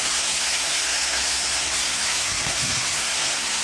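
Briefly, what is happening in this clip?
Small rock-cascade garden waterfall pouring into a pond: a steady rush of falling and splashing water.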